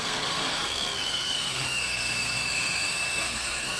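Makita DLS600 18V cordless mitre saw with a brushless motor and 165mm TCT blade, running at full speed and cutting through a block of wood. Its high steady whine dips in pitch about halfway through as the blade works through the cut, then climbs back near the end.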